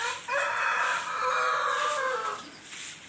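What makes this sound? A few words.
rooster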